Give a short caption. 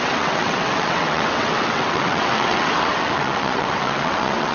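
Steady rushing noise of an electric commuter train and its surroundings near the track.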